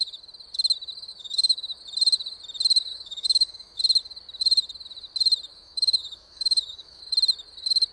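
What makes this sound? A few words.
cricket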